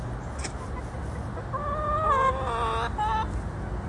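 A backyard hen calling: one drawn-out, wavering note starting a little under two seconds in, then two or three short clipped notes.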